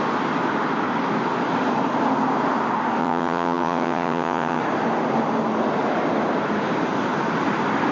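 Steady rushing of a shallow river running over stones, an even wash of water noise with no bird calls standing out.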